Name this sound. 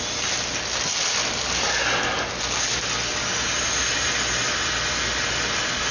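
blowing air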